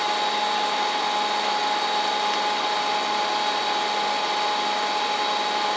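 Steady background hiss with a faint constant electrical hum and high whine, unchanging throughout, with no distinct events: room tone.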